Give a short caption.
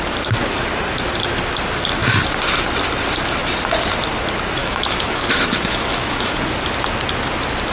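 Thin stream of tap water trickling into a ceramic bathroom basin, with scattered small clicks and wet taps of a cat lapping at the stream.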